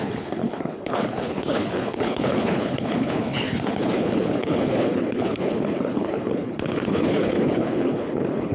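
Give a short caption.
Fireworks and firecrackers going off at night.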